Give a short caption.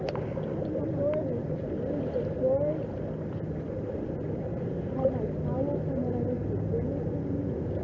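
Lake water sloshing and lapping right at the microphone, with a steady low motorboat engine hum underneath for much of the time.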